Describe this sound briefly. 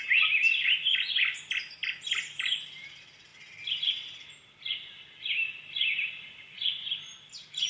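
Small wild birds chirping and singing in quick twittering runs of notes, almost without pause.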